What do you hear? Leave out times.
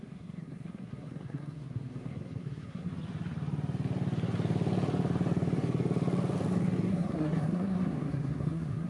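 A motor vehicle passing by.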